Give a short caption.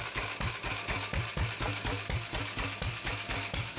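Sundial 4 hp stationary engine running steadily.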